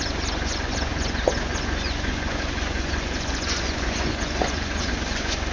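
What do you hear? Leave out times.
Vehicle engine idling, a steady low rumble, with scattered short high chirps over it.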